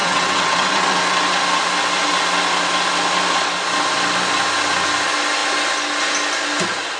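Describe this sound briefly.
Optimum MB4 milling machine running, its spindle turning a milling cutter that takes a hand-fed facing cut across a raw casting.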